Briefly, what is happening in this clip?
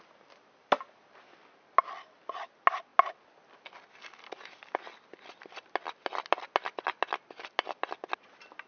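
A wooden spoon knocking and scraping as dry grain is scooped from a wooden bowl into a metal frying pan and stirred.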